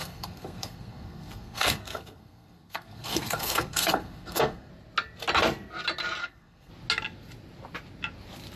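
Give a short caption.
Irregular metallic clanks, clicks and scrapes of steel air-brake shoes and a steel pry bar being worked into place on a truck's drum brake assembly. Some knocks ring briefly.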